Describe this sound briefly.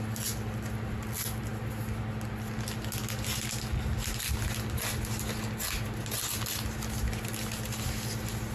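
Thin plastic screen-protector film and its sticker tabs crinkling and tearing as they are handled and peeled.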